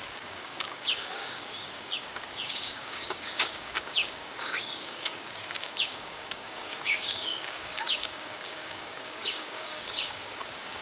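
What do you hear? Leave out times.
Close-up eating sounds: chewing and pulling roasted Muscovy duck meat off the bone, with sharp clicks and mouth smacks in irregular clusters over a steady outdoor hiss.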